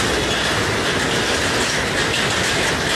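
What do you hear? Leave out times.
Fast-flowing floodwater running over a street: a steady rush of water with a dense crackle of splashes through it.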